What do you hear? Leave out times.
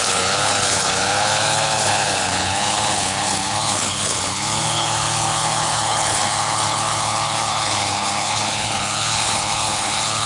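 Redmax two-stroke string trimmer running and cutting grass, its engine speed rising and falling as the throttle is worked.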